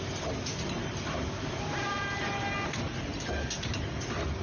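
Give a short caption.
ZK-660D puzzle box making machine running, a steady mechanical clatter with sharp knocks.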